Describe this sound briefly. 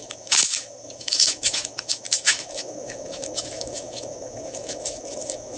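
Hands working glossy slime, giving off scattered sticky clicks and crackles.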